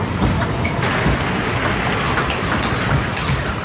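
Indoor arena ambience between table tennis points: a steady hum of crowd and hall noise with scattered faint clicks.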